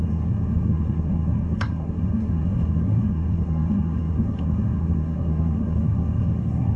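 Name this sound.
hammer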